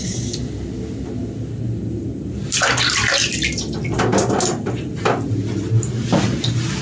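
Water splashing and dripping into a water tray as it runs off a wet knife blade and hand, in a cluster of irregular splashes and drips from about two and a half seconds in, with one more splash near the end, over a steady low hum.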